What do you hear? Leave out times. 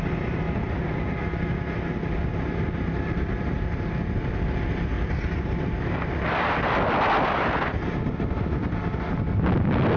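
Motorcycle engine running steadily while riding, with wind buffeting the microphone.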